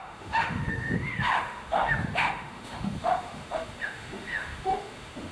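A chimpanzee calling: a run of loud, high calls about two a second, each rising and falling in pitch, growing fainter and lower toward the end.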